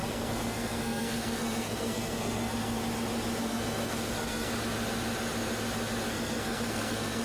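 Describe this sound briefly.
Concrete paving machinery running: a steady, unchanging mechanical drone with a constant hum.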